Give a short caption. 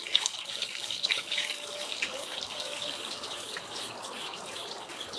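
Tap water running and splashing into a metal tray, with frequent clicks and scrapes as cow hooves are handled and scraped with a knife in the tray.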